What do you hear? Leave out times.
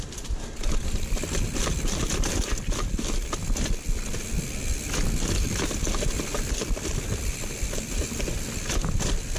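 Giant mountain bike ridden over a rooty dirt trail: a steady low rumble of tyres on dirt, with frequent irregular knocks and rattles as the bike goes over roots and bumps.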